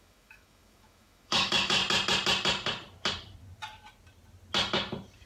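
Tomato paste being knocked out of a small can into the metal inner pot of an electric pressure cooker: sharp taps against the pot. After a second and a half of silence they come quickly, about five a second, then a few spaced ones, the loudest near the end.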